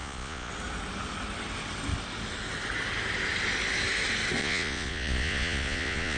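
Street traffic on a wet road: a car's tyres hiss on the wet asphalt, swelling about halfway through and then fading as it passes, over gusts of wind on the microphone.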